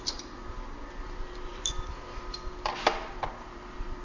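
Steel quarter-inch-drive Snap-on Wobble Plus extensions clicking and clinking as they are handled and set into a plastic holder tray in a toolbox drawer. There are a few scattered sharp clicks, with several close together about three seconds in.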